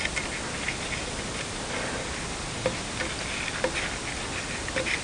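A few faint, light metallic clicks as a hydraulic hose fitting is worked by hand against the backhoe control valve, trying to start its threads, over a low steady background hiss.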